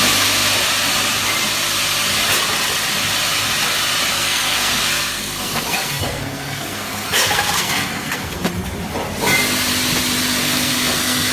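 Automatic screw packing machine with ten vibratory feeders running: a steady low hum under long stretches of hissing, with a quick run of clicks and clinks about seven to nine seconds in.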